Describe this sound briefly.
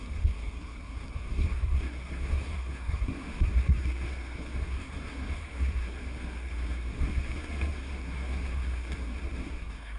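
Off-road motorcycle engine running over a rough, rocky trail, mixed with wind rumble and knocks on the microphone.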